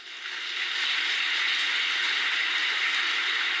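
Large audience applauding, building up over the first second and then holding steady.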